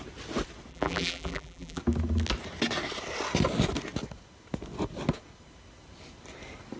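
Handling noise at a workbench: rustling with scattered light clicks and knocks, including a short low hum a little after one and a half seconds in and a sharp click about five seconds in.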